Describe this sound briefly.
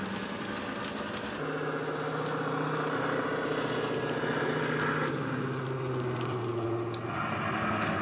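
A model locomotive's DCC sound decoder plays a Napier Deltic diesel engine recording through a small speaker, with a deep bass rumble.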